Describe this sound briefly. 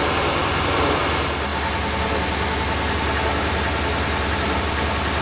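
Deutz OMZ 117 narrow-gauge diesel locomotive's single-cylinder engine running steadily under way, heard from inside its cab.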